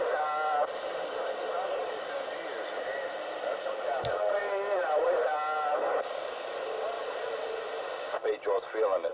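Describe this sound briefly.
Indistinct speech, thin and narrow-sounding like a voice coming over a phone or small speaker, running on with short pauses.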